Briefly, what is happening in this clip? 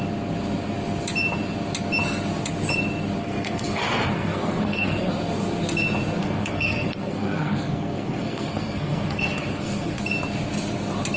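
Water chiller control panel beeping at each button press as its menus are paged through: about a dozen short, identical high beeps at uneven intervals, with faint key clicks.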